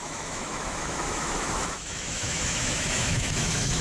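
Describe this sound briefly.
Waterfall pouring over rocks close by: a steady rush of falling water.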